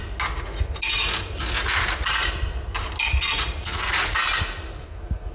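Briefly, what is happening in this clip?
Coins being fed into the coin slot of a coin-operated coffee vending machine, clinking and rattling as they drop through the coin mechanism.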